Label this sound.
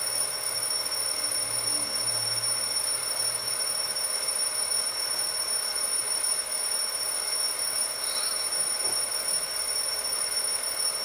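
alarm clock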